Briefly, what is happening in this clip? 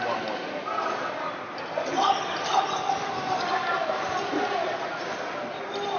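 Distant voices echoing in a large gymnasium hall.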